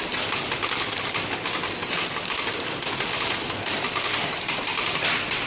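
Noodle packaging machine running, wrapping bundles of dried stick noodles in plastic film: a steady, rapid mechanical clatter of many small clicks and rattles.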